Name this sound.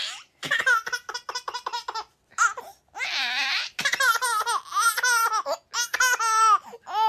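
baby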